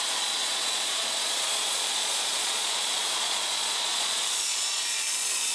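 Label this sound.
power tool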